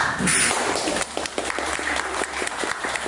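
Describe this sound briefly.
Scattered applause from a small audience.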